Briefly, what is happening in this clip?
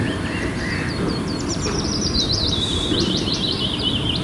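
A small songbird singing: faint chirps.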